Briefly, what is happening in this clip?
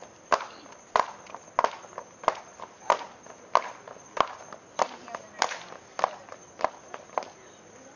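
Stepping routine.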